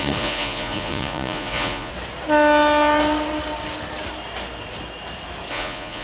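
Electric multiple unit local train sounding its horn once, a short blast of about a second, about two and a half seconds in. Around it the train runs on the track, a steady rumble with a few faint clicks.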